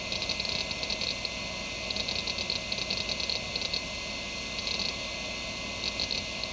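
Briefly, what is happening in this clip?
Seagate ST9144A 2.5-inch three-platter hard drive (1992) spinning with a steady whine and hiss.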